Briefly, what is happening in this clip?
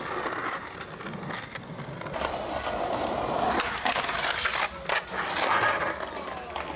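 Skateboards on concrete: urethane wheels rolling, board pops and several sharp cracks of landings, with trucks and boards grinding and sliding along ledges. The sound changes abruptly several times between separate clips.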